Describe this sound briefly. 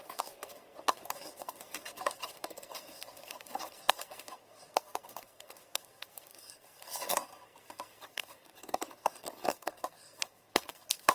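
Power drill with a Bosch hole saw cutting a hole through a plastic car hubcap: two short bursts.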